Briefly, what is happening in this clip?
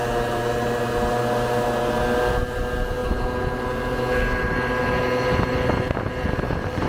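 Vespa scooter's single-cylinder engine running at cruising speed on the open road, its pitch drifting slowly up and down as the throttle changes.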